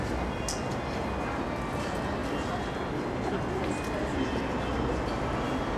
schauspiel köln - vor der vorstellung, aussen / before the show, outside
menschen warten auf den beginn der vorstellung, 4711 glockenspiel im hintergrund
people waiting for the show, 4711 chime in the background